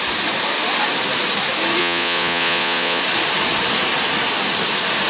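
Waterfall dropping from a high cliff into a pool: a steady, even rush of falling water, strongest in the hiss range.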